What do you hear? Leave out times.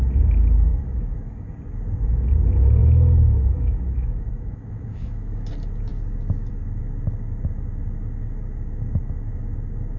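Kia Amanti's 3.8-litre V6 idling steadily at just under 1,000 rpm, heard from inside the cabin, quiet and without knocking even as the oil pressure warning flickers; the owner suspects worn cam or crank and rod bearings losing oil pressure.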